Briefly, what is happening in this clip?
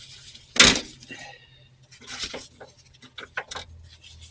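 Hand tools clinking and scraping against the parking brake cable, spring and brake hardware under a 1975 Corvette: scattered metallic clicks and clinks in small clusters.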